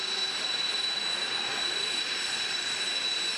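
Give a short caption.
Kawasaki T-4 jet trainers taxiing close by, their twin turbofan engines running at taxi power with a steady high-pitched whine over a rushing jet noise.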